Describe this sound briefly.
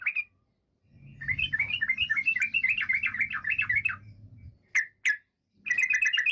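Yellow-vented bulbul singing.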